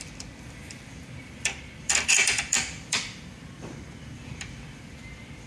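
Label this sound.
drafting machine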